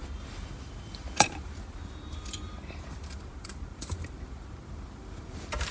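Plastic LEGO bricks clicking and rattling as they are handled, with scattered light ticks and one sharp click about a second in. A short rustle comes near the end.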